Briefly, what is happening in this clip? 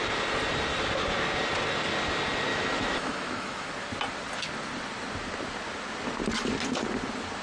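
Steady hiss and hum of the International Space Station's cabin ventilation fans and equipment.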